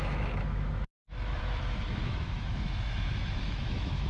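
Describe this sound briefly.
International Harvester 685's 3.9-litre four-cylinder diesel engine running steadily under load, pulling a two-furrow mounted plough through the soil.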